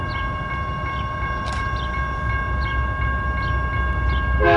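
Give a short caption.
The air horn of the lead Illinois Central–painted diesel locomotive sounds four blasts, long, long, short, long, the grade-crossing signal. Under it runs the growing rumble of the approaching freight train.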